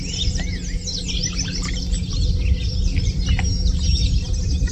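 A dense chorus of many songbirds singing and chirping at once, rapid overlapping chirps and trills, over a low steady rumble.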